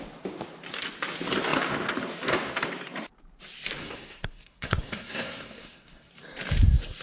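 A Tyvek Housewrap sheet rustling and crinkling as hands fold it and smooth it flat, with short breaks about three and four and a half seconds in and a soft low thump near the end.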